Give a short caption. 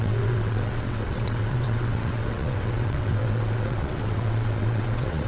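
Dishes and cutlery clinking at a cafe counter over a steady low machine hum.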